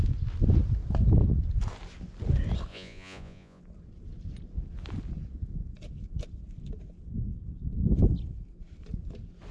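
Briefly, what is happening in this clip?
Cordless Ryobi drill with a wood bit boring into a birch trunk.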